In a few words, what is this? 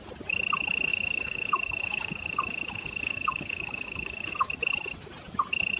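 insects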